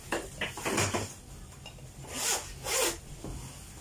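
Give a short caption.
Kitchen tongs scraping and clicking against an enamel bowl as fried sausage slices are picked up and laid on plates. The sound comes as about five short scraping strokes.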